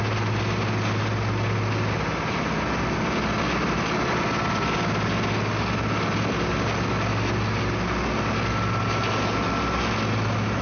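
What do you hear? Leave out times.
A boat under way: a steady low engine drone mixed with wind and water noise.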